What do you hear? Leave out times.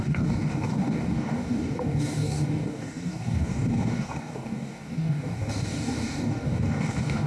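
Scuba breathing heard underwater through a Nemrod Snark III double-hose regulator.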